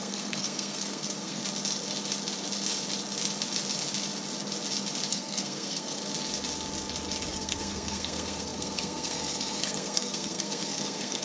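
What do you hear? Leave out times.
Thin film of oil sizzling faintly in an empty frying pan heating on an electric hob, a steady hiss over a steady hum.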